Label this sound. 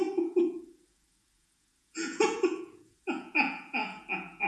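laughter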